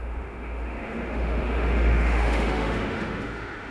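A vehicle passing by: a rumbling noise that swells to a peak about two seconds in and then fades away.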